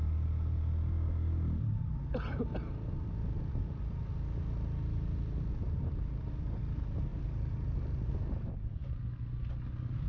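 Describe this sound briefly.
Motorcycle engine running under way, a steady low drone.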